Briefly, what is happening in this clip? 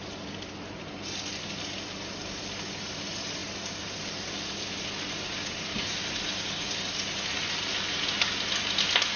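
Strips of raw chicken sizzling in hot olive oil in a frying pan. The sizzle grows steadily louder as more pieces go in, with a few brief clicks.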